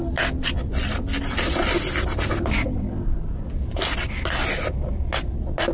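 A metal spoon stirring thick banana cake batter in a small bowl: soft scraping and squelching with irregular light clicks of the spoon against the bowl.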